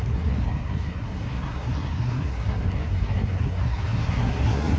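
Road traffic: cars driving past close by, a steady low engine and tyre rumble that grows a little louder near the end.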